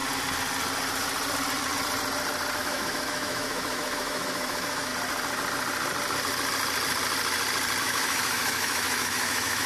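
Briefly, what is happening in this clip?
Volkswagen Tiguan 2.0-litre petrol four-cylinder turbo engine idling steadily, heard up close in the open engine bay.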